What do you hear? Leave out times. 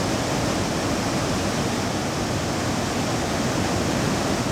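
A waterfall swollen by flood water pouring heavily, a loud, steady, unbroken rush of falling water and spray.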